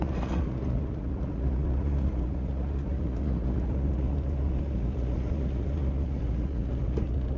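Moving car's engine and road noise heard from inside the car: a steady low drone that cuts off suddenly near the end.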